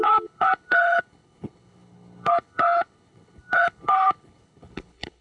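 Telephone keypad dialing tones: seven short two-tone beeps in three quick groups as a number is keyed in, followed by two short clicks near the end.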